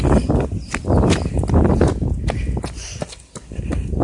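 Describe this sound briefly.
Rapid running footfalls on a concrete sidewalk, heard from a phone carried by someone jogging, with low rumbling and thumps from the shaking microphone.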